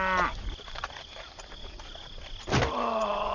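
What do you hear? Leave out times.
Several drawn-out animal calls, one after another, over a steady high-pitched drone, with scattered sharp clicks.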